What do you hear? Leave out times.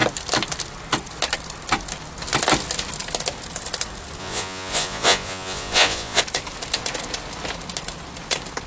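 Irregular sharp clicks and cracks.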